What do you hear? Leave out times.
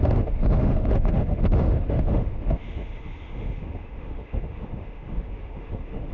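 Wind buffeting a bike-mounted camera's microphone at about 30 mph, with tyre and road rumble.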